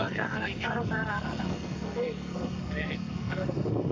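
Motorcycle engine running steadily as a low hum while two men's voices talk over it.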